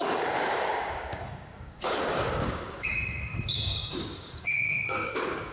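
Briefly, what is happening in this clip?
Squash rally.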